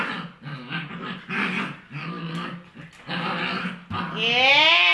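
Two dogs growling at each other in a string of short rough bursts, then one long rising whine about four seconds in.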